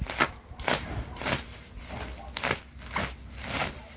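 Scissors snipping through plastic wrapping: several sharp, short cuts, roughly two a second, with the plastic film crackling between them.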